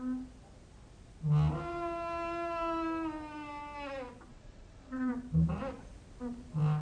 Mladinska, Maribor, Slovenia - late night creaky lullaby for cricket/17
no cricket at that day ... strong wind outside, exercising creaking with wooden doors inside
26 August 2012, 23:02